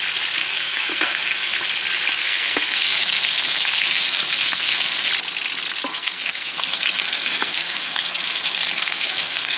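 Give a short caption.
Food frying in hot oil in a large steel wok.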